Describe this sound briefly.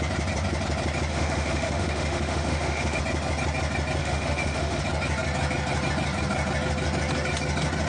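Stage-1 Buick 455 V8 with a Holley 850 double-pumper carburettor, running at a steady fast idle, heard from inside the car.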